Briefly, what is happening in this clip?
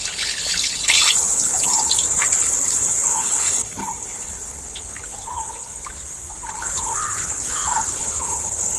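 Curry gravy splashing and dripping as fish pieces and liquid are moved between clay pots, with scattered clinks and splashes. A high insect drone stops and starts several times throughout, and birds chirp.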